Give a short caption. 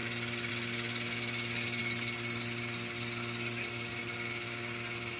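Diesel engine of a Eurodig Dumpy 800 running steadily at an even speed as the machine works its grab.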